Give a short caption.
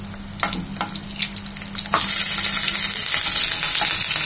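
Stuffed green capsicums frying in smoking-hot oil in a pan.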